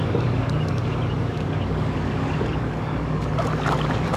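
A hooked catfish splashing at the water's surface beside a kayak, loudest between about three and a half and four seconds in, over a steady low hum.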